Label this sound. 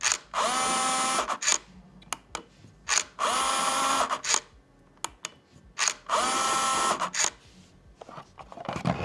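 smart lock motor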